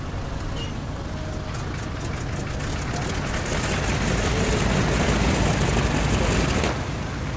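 Super Chipmunk's piston engine idling with the propeller turning slowly as the plane taxis, the steady engine sound growing gradually louder. A single sharp click about six and a half seconds in.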